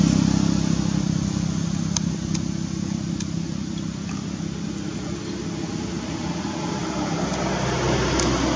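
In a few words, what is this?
vehicle engine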